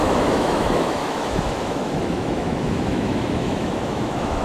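Steady ocean surf washing on the beach, mixed with wind noise on the microphone.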